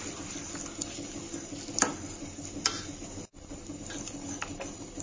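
Metal spoon stirring thick flour-and-banana batter in a steel bowl, with a few sharp clinks of the spoon against the bowl.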